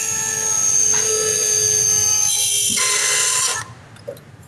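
Surgical power drill running in the robotic arm's guide at a thoracic vertebra: a steady motor whine that shifts pitch slightly a couple of times as it loads. It cuts off suddenly about a second before the end.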